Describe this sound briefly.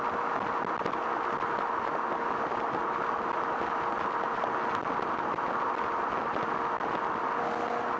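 BMW exhaust heard close to the tailpipes while the car cruises at steady speed: an even engine note that holds one pitch, with no revving, under road and wind noise.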